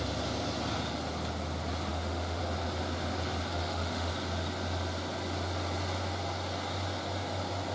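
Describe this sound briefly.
Diesel engines of heavily loaded FAW JH6 tractor-trailers pulling slowly through a bend, a steady low drone with a throbbing beat.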